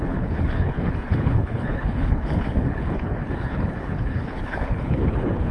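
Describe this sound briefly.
Mountain bike rolling fast over a rough dirt track, with steady rattling from the bike and wind buffeting the handlebar camera's microphone.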